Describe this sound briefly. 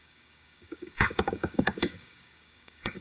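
Computer keyboard typing: two short runs of keystrokes.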